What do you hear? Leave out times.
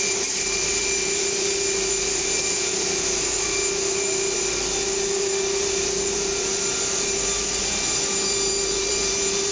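Automatic-loading CNC nesting router running with its dust-collector blower: a loud, steady machine drone carrying one constant hum.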